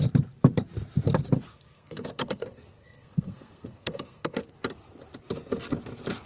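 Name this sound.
socket wrench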